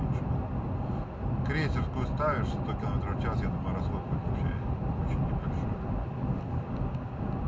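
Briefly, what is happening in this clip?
Cabin noise of a Toyota Land Cruiser Prado 150 with the 2.8 four-cylinder turbodiesel at highway speed, around 110–135 km/h: a steady low drone of engine, tyres and wind, heard from inside the car.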